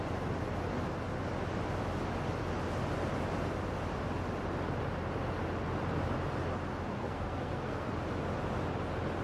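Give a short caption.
A steady, even rushing roar with no distinct events, the ambient noise of the river gorge.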